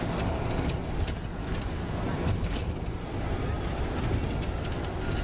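Steady rumble of travel heard from inside a moving vehicle, with a few faint ticks.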